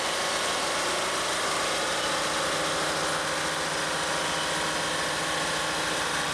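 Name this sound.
engine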